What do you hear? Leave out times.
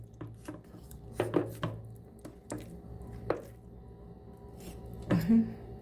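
Knife cutting raw chicken into pieces on a chopping board: irregular knocks of the blade against the board, over a steady low hum.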